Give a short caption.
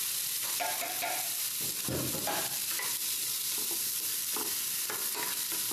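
Shrimp and corn kernels sizzling in oil in a frying pan, stirred with a wooden spatula: a steady hiss with many short scraping strokes of the spatula against the pan.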